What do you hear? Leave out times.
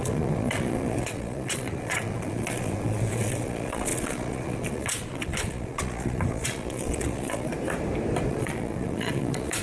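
A Bark River Bravo Crusader knife chopping into a dry wooden pole.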